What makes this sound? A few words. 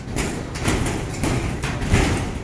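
footsteps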